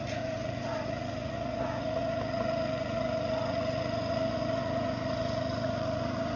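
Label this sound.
engine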